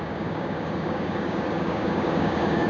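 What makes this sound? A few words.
freight train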